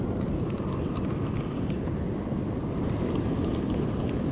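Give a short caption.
Wind buffeting the microphone over the steady rush of surf on an open beach.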